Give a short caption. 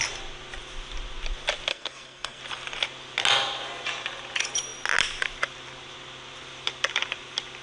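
Scattered metallic clicks and clinks of the angle grinder being handled and its disc changed.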